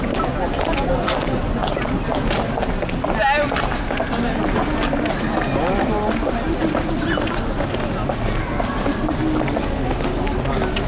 ambience in franciscan garden, old town, Prague. people seem to appreciate this lovely place. sounds of kids from the nearby kindergarden and steps from pedestrians.
(SD702, Audio Technica BP4025)
Prague-Prague, Czech Republic, 2 October 2012